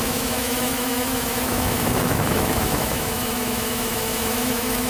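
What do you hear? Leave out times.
Walkera Tali H500 multirotor's electric motors and propellers humming steadily in flight, heard from the onboard camera, with some wind on the microphone.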